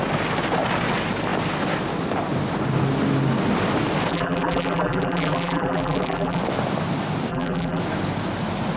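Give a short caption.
A car driving slowly along a drive: a steady rushing noise of tyres and engine.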